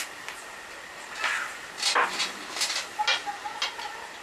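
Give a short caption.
Hand stitching through a quilt's fabric and batting layers: a needle and thread worked through the cloth with small scattered ticks and brief rustles of fabric.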